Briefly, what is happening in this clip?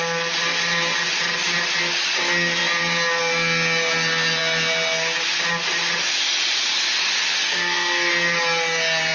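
Angle grinder cutting rusted body steel out of a 1968 Mercury Cougar's rear window corner. Its whine dips in pitch as the disc bites into the metal.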